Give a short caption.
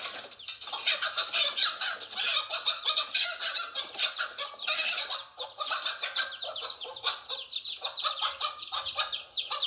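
Chicks and ducklings peeping softly and rapidly.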